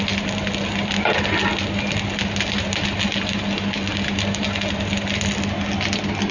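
Oil sizzling and crackling under a semolina pancake on a nonstick tawa, over a steady low hum. One sharper click comes about a second in.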